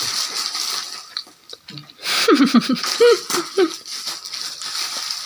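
Plastic packaging and bubble wrap rustling and crinkling as a parcel is handled and opened. About two and a half seconds in, a toddler makes a few short wordless vocal sounds, the loudest part.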